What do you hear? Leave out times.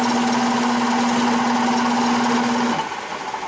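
Atlas metal lathe running steadily, a hum with one strong tone.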